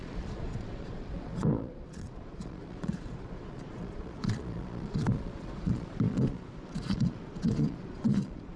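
Knife and fish knocking and clicking against a plastic cutting board while the gills of a whole scorpionfish are cut and pried out: one sharp knock about a second in, then a quick run of about a dozen clicks and knocks near the end.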